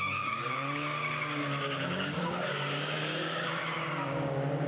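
Drag-racing car launching off the start line: its tyres squeal from the first instant, fading over about two seconds, while the engine revs up as the car accelerates away.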